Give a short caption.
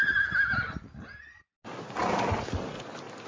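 Horse whinnying.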